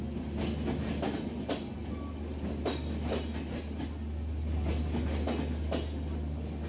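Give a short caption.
Passenger coaches rolling slowly past on departure, their wheels clacking over rail joints in irregular clicks over a steady low rumble.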